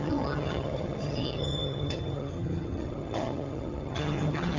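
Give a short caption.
Schindler 3300 MRL traction elevator travelling, heard from inside the cab.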